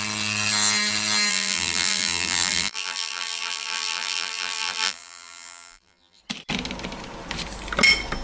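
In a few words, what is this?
power tool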